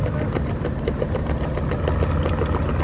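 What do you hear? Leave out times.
Beavers chewing leaves off a branch in the water.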